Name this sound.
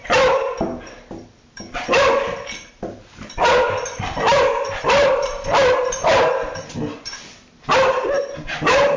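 dog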